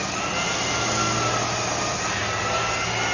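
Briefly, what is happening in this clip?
Lagler Flip edge sander running steadily as its disc sands plywood subfloor along the wall: a high, slightly wavering motor whine over the hiss of the sanding disc.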